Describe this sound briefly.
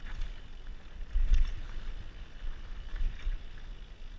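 Mountain bike rolling fast down a dirt singletrack, picked up by an action camera on the rider: a fluctuating low rumble of tyres, trail vibration and wind on the microphone, with a few sharp knocks and rattles from the bike over bumps.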